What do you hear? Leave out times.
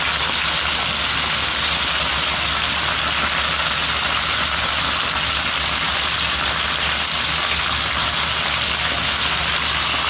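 Seasoned chicken pieces frying in shallow oil in a nonstick frying pan, a steady even sizzle as they brown for brown stew chicken.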